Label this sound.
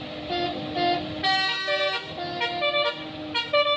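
bus horn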